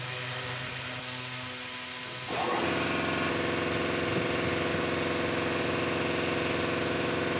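A machine running with a steady hum, a louder run of it starting suddenly about two seconds in and stopping just before the end.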